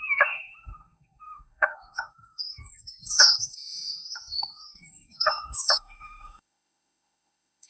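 Blue-bearded bee-eater calling: a series of sharp, knocking notes about a second or so apart, akin to someone chopping trees, stopping about six and a half seconds in.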